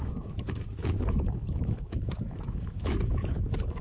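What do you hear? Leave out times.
Strong wind buffeting the microphone in a steady low rumble, with irregular sharp clicks and knocks scattered through it.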